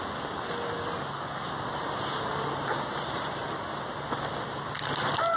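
Steady background hiss, then near the end a rooster begins a long crow.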